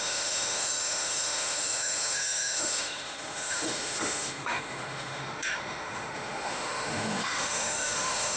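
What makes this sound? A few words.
arc welder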